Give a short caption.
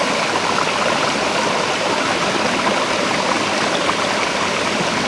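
Mountain river flowing, a steady rushing and babbling of water over stones.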